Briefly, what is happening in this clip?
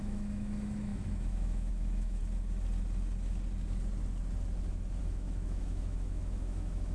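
MAZ-206 city bus in motion.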